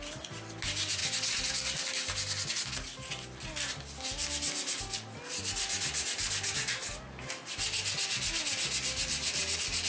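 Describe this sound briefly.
Walnut slingshot frame being hand-sanded with fine sandpaper: rapid back-and-forth rasping strokes in long runs, broken by several short pauses.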